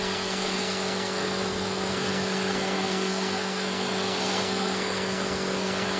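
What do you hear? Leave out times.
A machine motor running steadily with a constant hum over a loud, even hiss, with a few short clicks.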